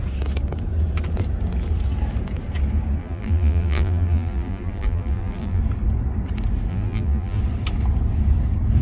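Car driving, heard from inside the cabin: a steady low road and engine rumble, with a few faint scattered clicks.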